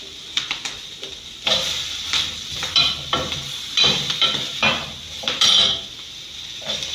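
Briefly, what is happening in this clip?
A metal spoon stirring and scraping diced vegetables in a stainless steel frying pan, over a steady sizzle of frying.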